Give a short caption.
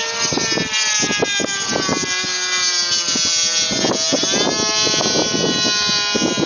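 Electric RC warbird's 1000Kv brushless motor and 9-inch three-blade propeller whining in flight.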